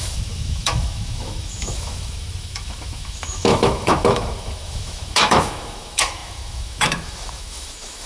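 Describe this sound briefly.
Farm jack (high-lift style) being levered up under a heavy load: a run of sharp metallic clicks and clanks at irregular intervals as its climbing pins pop out of one hole and into the next on the steel upright bar.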